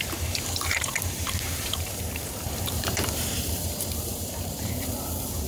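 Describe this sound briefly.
Close-up eating sounds: chewing grilled clams, with frequent light clicks of chopsticks and a spoon against clam shells and the wire grill, over a steady hiss and a low hum.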